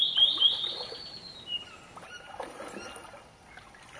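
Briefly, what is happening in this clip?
Creek water splashing and trickling in irregular bursts.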